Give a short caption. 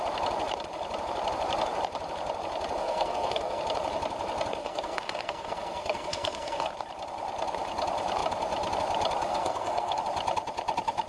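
Ride-on live-steam Pacific (4-6-2) scale locomotive running under way, heard from on board: a rapid, steady mechanical clatter of the engine and its wheels on the rails.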